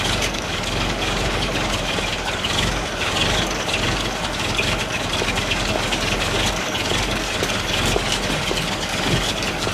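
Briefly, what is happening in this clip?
Old military truck's engine running rough and uneven at the gate.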